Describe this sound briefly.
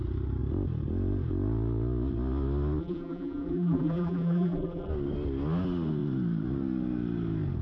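Motocross dirt bike engine ridden hard around a track, revving up and dropping back again and again as the rider accelerates, shifts and rolls off for jumps and corners.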